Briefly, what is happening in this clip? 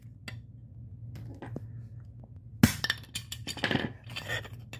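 A heavy metal hammer strikes 3D-printed ABS plastic knuckles on a concrete floor, giving a series of sharp clanking knocks.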